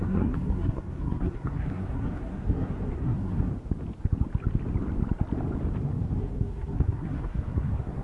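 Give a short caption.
Wind rumbling on the microphone, with light splashing from a kayak paddle sweeping through calm water.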